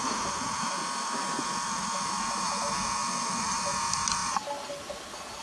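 A small electric motor buzzing steadily for about four and a half seconds. It starts with a click and cuts off just after a sharp click.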